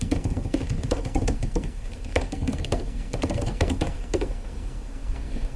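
Typing on a computer keyboard: runs of quick key clicks with short pauses between them, thinning out near the end.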